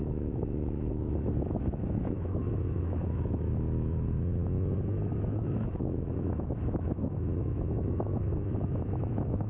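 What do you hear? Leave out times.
BMW R nineT Scrambler's air/oil-cooled boxer twin running under way, with wind rushing over the microphone. The engine note rises and falls a few times as the throttle is worked.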